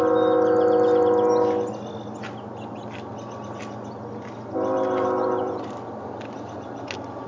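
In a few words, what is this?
train horn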